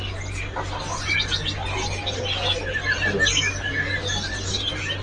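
Several small caged birds chirping and twittering, with short high notes overlapping and a quick run of repeated notes about two and a half seconds in, over a low steady hum.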